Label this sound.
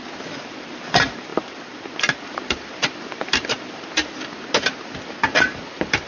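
hoe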